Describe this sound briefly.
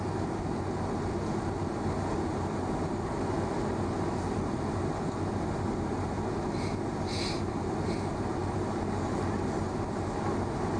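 Steady cabin noise of an airliner taxiing on the ground: the low rumble of its jet engines at idle with a steady hum, heard from inside the cabin.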